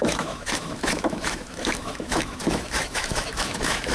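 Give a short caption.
Live giant river prawns tapping and flicking inside a collapsible mesh prawn trap and onto a fibreglass boat floor as the trap is shaken out: many irregular sharp clicks and taps.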